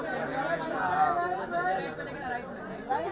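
Several people's voices talking and calling out over one another: crowd chatter.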